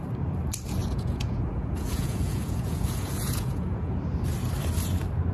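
Steady low rumble of city traffic, with a sharp click about half a second in and a fainter one soon after, and several second-long bursts of hissing.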